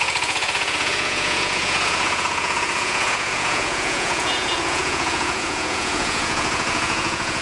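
Motorcycle engine running steadily while the bike is ridden along a road, with wind noise on the microphone.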